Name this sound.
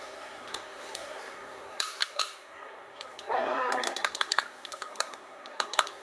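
pliers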